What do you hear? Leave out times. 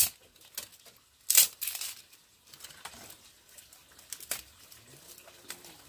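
Water splashing in a few short bursts, with scattered small clicks and knocks.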